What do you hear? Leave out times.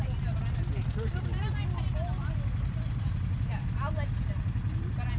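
An off-road vehicle's engine idling in a steady low rumble, with scattered voices talking faintly over it.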